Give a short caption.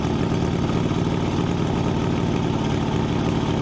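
Vintage V-twin motorcycle engine running steadily.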